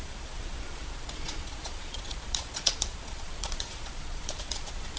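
Typing on a computer keyboard: irregular keystrokes beginning about a second in, over a steady low hum.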